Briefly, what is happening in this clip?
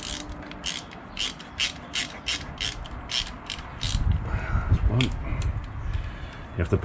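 Socket ratchet clicking as motorcycle clutch spring bolts are wound in a little at a time, among scattered knocks and clinks of metal parts.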